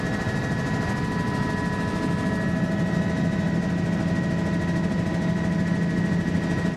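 Steady engine and rotor drone of a light helicopter heard from inside its cabin, an even hum with several constant tones. It breaks off for a split second near the end.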